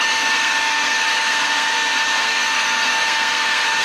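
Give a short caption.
Metal lathe running under power feed, turning a steel bar: a steady gear whine with the hiss of the tool cutting steel. The level steps up and down a few times.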